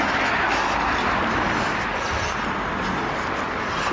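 Road traffic on the concrete road bridge overhead: a steady rush of tyre noise that swells and then slowly fades.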